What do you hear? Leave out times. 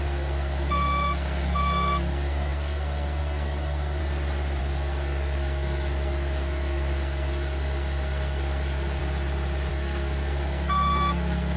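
Hitachi ZX75US-3 excavator's diesel engine running steadily as the machine tracks up onto a truck bed.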